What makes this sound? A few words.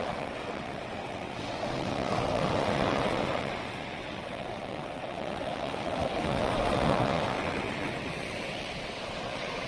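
ocean waves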